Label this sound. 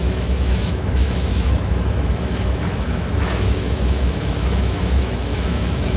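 spray gun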